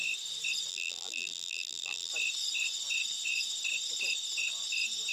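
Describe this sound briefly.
Steady chorus of night insects, crickets trilling.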